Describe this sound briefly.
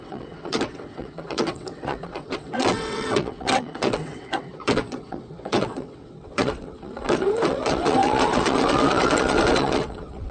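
Brother PE800 embroidery machine sewing a design: scattered clicks.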